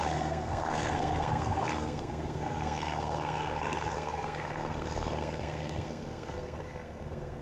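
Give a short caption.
Cessna 172 Skyhawk's engine and propeller on its climb after takeoff, passing overhead.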